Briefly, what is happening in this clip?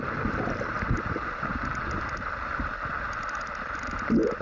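Steady rush of a fast-flowing stream.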